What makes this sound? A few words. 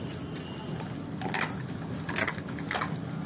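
dog chewing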